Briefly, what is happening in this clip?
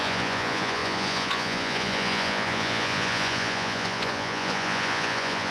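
Steady outdoor background rush with a faint low hum underneath, broken by a few faint clicks.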